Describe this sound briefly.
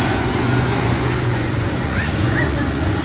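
Steady low rumble of a motor vehicle engine running.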